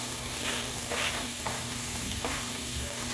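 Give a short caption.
Chopped mushrooms and bell pepper sizzling as they go into hot butter and olive oil in a nonstick frying pan. A few light taps and scrapes come as they are pushed off a paper plate.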